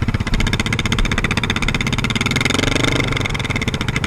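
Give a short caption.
Quad (ATV) engine running under way, its pitch rising and falling as the throttle opens and closes, with several brief revs.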